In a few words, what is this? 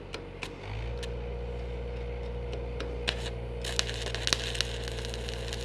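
stick welder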